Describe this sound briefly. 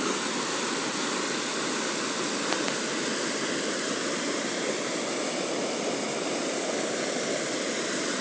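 Muddy floodwater spilling over the spillway of a small concrete dam and crashing onto rocks below, a steady rushing: the reservoir is full and overflowing after rain.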